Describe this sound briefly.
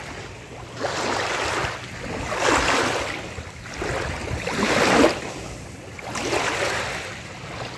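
Small waves lapping onto a sandy shore.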